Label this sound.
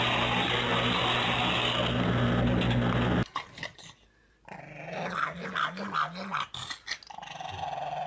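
dog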